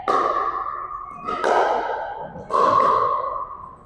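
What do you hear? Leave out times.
Pickleball paddles hitting a plastic ball back and forth in a rally.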